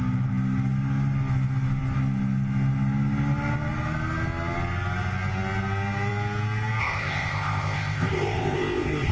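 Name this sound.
motorcycle engine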